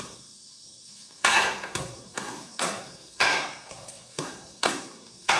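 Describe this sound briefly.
Wooden Wing Chun dummy (mook jong) struck by hands and forearms in quick succession.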